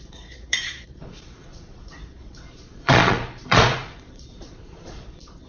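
Crockery and cutlery clinking: a light knock about half a second in, then two sharp, ringing clinks about half a second apart a little past the middle, as spoons and a ceramic bowl meet a plate and a metal tray.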